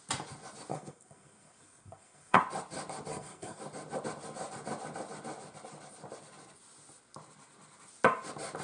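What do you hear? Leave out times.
Crayons scribbling and rubbing on paper on a table: a fistful of crayons bundled together and a single crayon, in stretches of quick back-and-forth strokes with short pauses and a few sharp taps.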